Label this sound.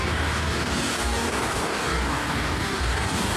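traffic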